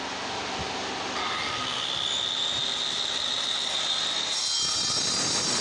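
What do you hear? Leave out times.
Electric angle grinder with a cutting disc. A quieter motor hum first.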